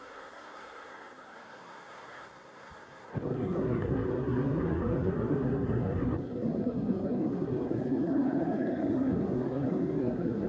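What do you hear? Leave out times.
Gas burner of a backyard metal-melting furnace running with a steady rushing noise.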